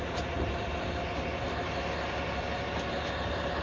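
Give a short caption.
15-inch gauge diesel locomotive pulling a passenger train past, its engine note climbing slowly and steadily as it works.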